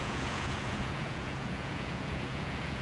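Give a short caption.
A loud, steady rushing noise.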